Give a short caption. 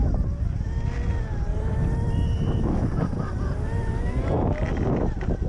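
Electric dirt bike's motor whining, its pitch rising and falling with speed.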